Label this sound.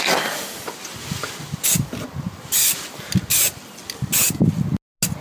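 spray can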